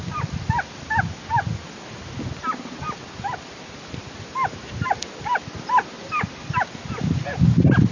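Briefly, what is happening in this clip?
A pack of hunting hounds (zagar) giving tongue on a hare's trail.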